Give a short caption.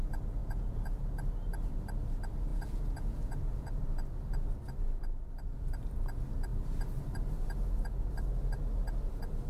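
Car driving, with a steady low rumble of road and engine noise.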